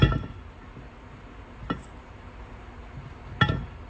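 Metal clinks with a short ring from the camshaft being worked out of a stripped BMC A-Series 1275 cast-iron engine block: a loud one at the start, a faint one about two seconds in and another near the end.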